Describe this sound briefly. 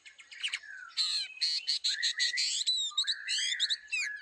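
Many small captive songbirds in an aviary chirping and singing together, a dense overlapping chorus of quick high-pitched calls with brief lulls.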